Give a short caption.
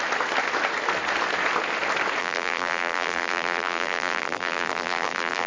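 Large audience applauding.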